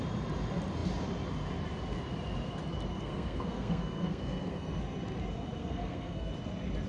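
Steady rumble of a moving vehicle, with a faint high whine over it that drifts slowly lower.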